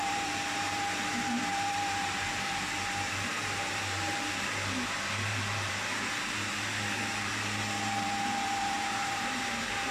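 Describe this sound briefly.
Electric hair clippers running steadily with a hum and hiss while trimming the back of the neck.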